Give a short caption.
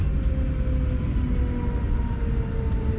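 ES2G Lastochka electric train heard from inside: a steady low running rumble with a few sharp clicks.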